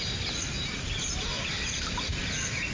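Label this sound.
bird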